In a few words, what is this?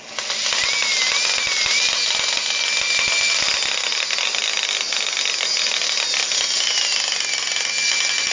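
polisher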